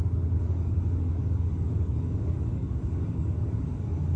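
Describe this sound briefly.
Cabin noise beside the propeller of a Bombardier Dash 8 Q400: the PW150A turboprop and its six-blade propeller drone steadily with a deep hum and rushing air, loud and unchanging, while the aircraft is on its low approach.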